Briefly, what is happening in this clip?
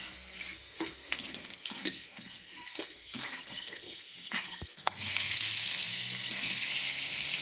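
A steel spoon scraping and stirring dry red chillies and garlic in a little oil in a cast-iron kadai, a scatter of clicks and scrapes.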